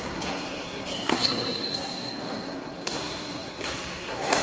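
Badminton rally: rackets striking the shuttlecock and feet hitting the court make about five sharp hits, one every second or so, with a short high squeak about one and a half seconds in.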